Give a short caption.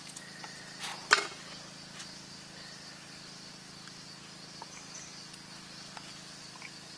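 Insects chirring steadily in a high band over a steady low hum.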